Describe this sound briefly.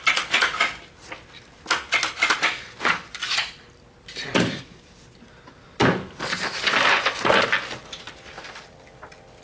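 Sheets of paper rustling and being handled on a desk, with small clicks and knocks.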